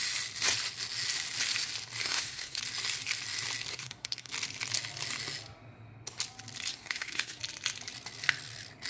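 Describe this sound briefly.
Plastic candy containers and small toys handled by hand, with light clicks and rattles.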